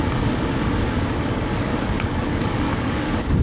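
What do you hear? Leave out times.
Steady low rumble of wind on the microphone and the wash of breaking surf, with a few faint clicks.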